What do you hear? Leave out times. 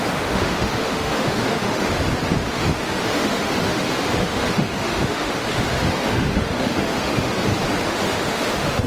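Hurricane wind buffeting the microphone over heavy storm-surge surf, with waves breaking against a wrecked wooden dock.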